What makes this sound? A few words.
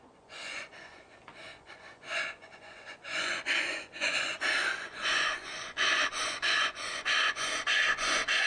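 breathing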